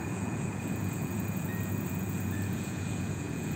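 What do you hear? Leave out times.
Night-time outdoor ambience: a steady low rumble, with a faint continuous high insect trill and a few brief chirps over it.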